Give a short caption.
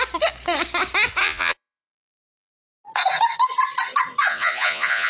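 Two bouts of laughter.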